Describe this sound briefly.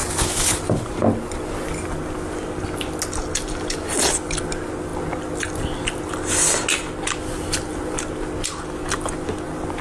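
A person biting and chewing food close to the microphone, with irregular bites and mouth sounds throughout. A faint steady hum runs underneath.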